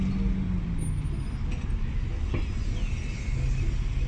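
Double-decker buses driving past in street traffic, their engines running with a low note that drops in pitch over the first second and a half. A sharp click comes a little past halfway, then a brief high squeal that slides down in pitch.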